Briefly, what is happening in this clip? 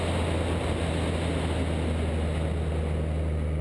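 Citabria 7ECA's four-cylinder engine and propeller running steadily in flight, under heavy wind rush on the wing-mounted camera.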